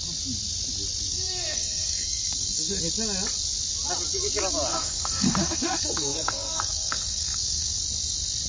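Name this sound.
cicada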